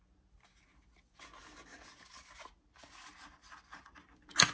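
Small cardboard box being slid open by hand: faint rubbing and rustling of the paperboard, then a single sharp click near the end.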